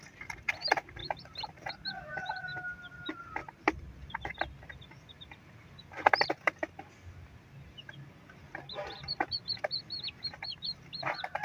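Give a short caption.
Newly hatched chicks peeping in quick, high notes while they peck at grain on cardboard, with light taps from their beaks.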